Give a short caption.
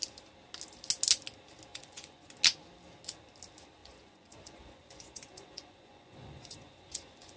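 Clear plastic wrap and tape being cut and torn off a bundle of cylindrical lithium-ion cells.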